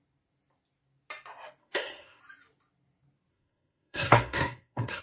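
Metal spoon clinking and scraping on a ceramic plate as sauerkraut is spread across it: two short knocks about a second in, then a quick run of three louder ones near the end.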